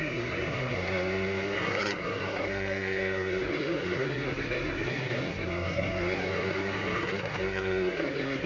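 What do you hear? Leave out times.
Motorcycle engine running at speed, its revs rising and falling again and again.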